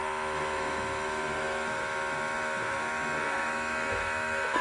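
Cordless electric hair clippers running with a steady buzz as their blade shears the wool yarn loops of a needle-punch design on denim; a small click near the end.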